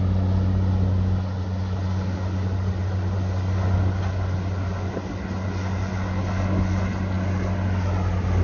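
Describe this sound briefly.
Heavy diesel earthmoving machine engine running steadily under load, a deep constant drone.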